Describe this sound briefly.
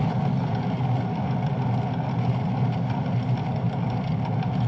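Steady, loud rush of wind and road rumble from riding a bicycle at speed, heard on the bike-mounted camera's microphone.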